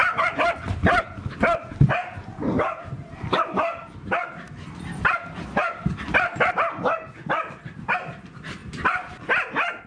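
Pembroke Welsh corgis barking during rough play: short barks in quick runs of several a second, broken by brief pauses.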